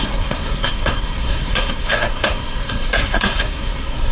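About a dozen light, irregular metal clicks and clinks as an upside-down WestWind stove stand is pried up and lifted off a lit Trangia alcohol burner.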